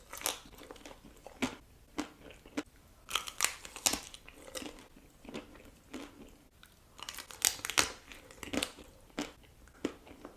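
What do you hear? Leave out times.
Close-miked biting and chewing of a chocolate-coated ice cream bar: the hard chocolate shell cracks and crackles with each bite, with chewing in between. Several louder clusters of cracking stand out among the steady small crackles.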